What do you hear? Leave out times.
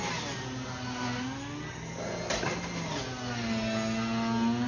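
Stainless-steel centrifugal juicer running, its motor pitch sagging and rising as fruit is pressed down the feed chute with the pusher.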